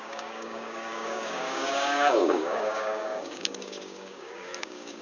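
A small engine running, growing louder to its peak about two and a half seconds in, where its pitch dips sharply and climbs again, then fading.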